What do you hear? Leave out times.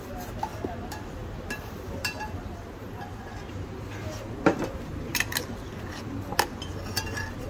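Metal serving spoons clinking and scraping as pasta is tossed inside a hollowed-out Parmigiano-Reggiano cheese wheel.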